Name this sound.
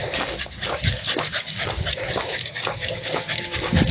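panting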